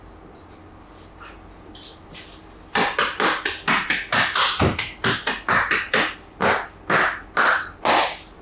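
Hands striking a person's legs in a percussive massage. The blows are sharp and rhythmic, about three or four a second, starting about two and a half seconds in, then four louder, slower strikes near the end.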